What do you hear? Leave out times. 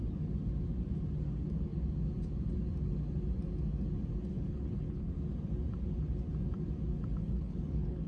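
Cabin noise of an Airbus A321 taxiing after landing: the engines and rolling airframe give a steady low rumble with a faint even hum above it.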